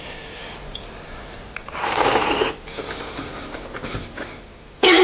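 Slurping of soup from a spoon: a loud, noisy slurp about two seconds in, then a short, louder burst near the end.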